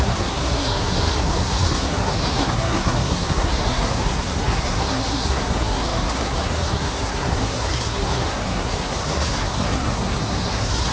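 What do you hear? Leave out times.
Steady rush of running water with a low rumble underneath.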